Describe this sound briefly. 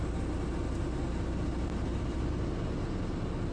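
DAF DB250 double-decker bus running along the road, heard from the upper deck as a steady engine and road rumble.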